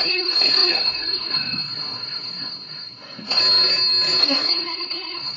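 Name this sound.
telephone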